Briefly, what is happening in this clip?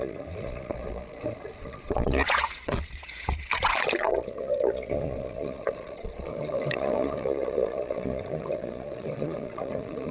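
Muffled underwater water noise: a steady low sloshing and bubbling rush, heard underwater. A few sharp knocks break in.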